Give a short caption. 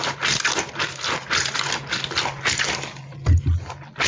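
Squishy stress toy filled with water beads being torn open and squeezed by hand.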